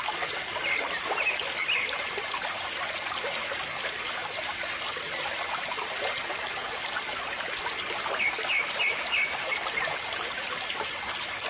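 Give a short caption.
A thin stream of water from a small pipe trickling and splashing onto toy tractors and into a muddy puddle.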